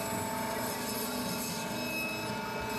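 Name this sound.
band saw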